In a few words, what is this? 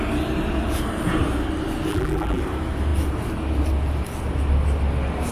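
engine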